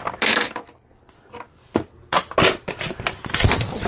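A diamond painting canvas being handled and turned over, its surface rustling and crinkling in short spells, with a sharp click about two seconds in and a louder knock about three and a half seconds in.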